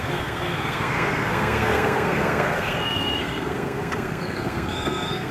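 Busy road traffic passing close by, cars and motorcycles running in a steady wash of engine and tyre noise. It swells louder about a half to one and a half seconds in as a vehicle goes past.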